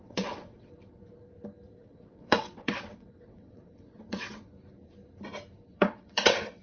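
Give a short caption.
Kitchen knife slicing a tomato on a wooden cutting board.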